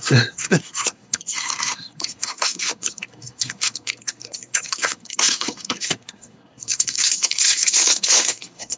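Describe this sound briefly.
Foil wrappers of trading-card packs being torn open and crinkled, in several separate bursts, with short clicks of cards being handled in between.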